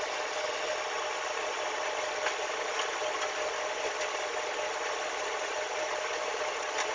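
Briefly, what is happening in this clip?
Steady mechanical hum of kitchen equipment with a constant tone. It is broken by a few sharp clinks of stainless-steel bowls and utensils being handled.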